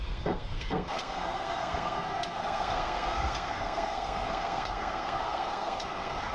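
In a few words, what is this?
steam locomotive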